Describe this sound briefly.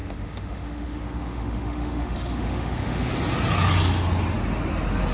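Vehicle engine running, swelling louder and fading back several times over a steady low hum.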